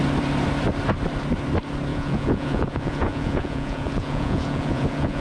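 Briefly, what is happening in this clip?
Outboard jet boat's engine running steadily under way, a steady drone with wind buffeting the microphone.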